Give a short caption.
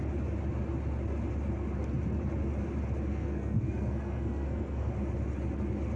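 A car driving steadily at road speed, heard from inside the cabin: a continuous low rumble of engine and tyres on the road.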